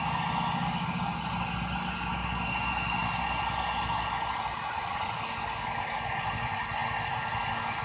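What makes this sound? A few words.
heat gun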